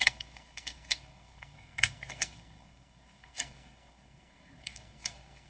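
A strip of adhesive tape handled and dabbed on the skin to lift glitter fallout: about a dozen small, sharp, irregular crackles and clicks, otherwise quiet.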